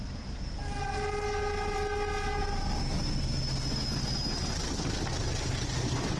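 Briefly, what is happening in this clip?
Trains passing at speed and sounding their air horns as greetings from the drivers.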